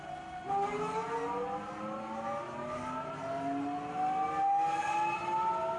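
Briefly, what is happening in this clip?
373 series electric train's VVVF inverter and traction motors whining as the train accelerates from a stop, heard from inside the car.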